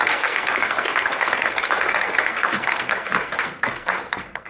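Audience applauding, which dies away near the end.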